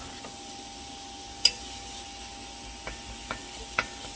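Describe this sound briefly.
Wooden spoon stirring diced butternut squash and onion in olive oil in a pan, clicking and scraping against the pan, with a faint sizzle.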